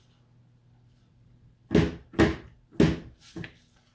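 Three sharp thumps about half a second apart, then a lighter knock, from a clear acrylic stamp block being tapped down onto an ink pad on the table.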